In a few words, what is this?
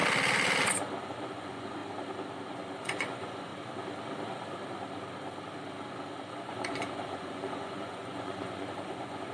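sewing machine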